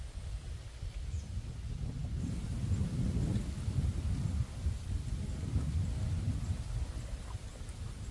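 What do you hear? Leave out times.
Wind rumbling on the microphone.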